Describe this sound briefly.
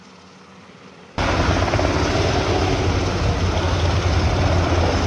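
Military helicopter rotors and engines running close by as it hovers.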